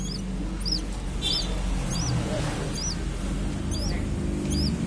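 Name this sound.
bird chick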